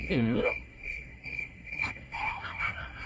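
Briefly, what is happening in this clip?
Insect chirping, like crickets.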